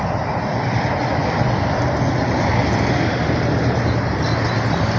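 Steady noise of freeway traffic, an even rushing sound with a low hum underneath.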